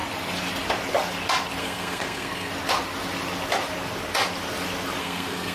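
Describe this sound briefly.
Metal ladles and a skimmer knocking and clinking against a large cooking pot as pieces of head and trotter meat are stirred and lifted from simmering broth. The clinks are irregular.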